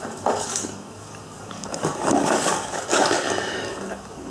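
Small cardboard firework packets being handled in and around a cardboard shipping box: a sharp tap about half a second in, then a spell of rustling and scraping of packaging.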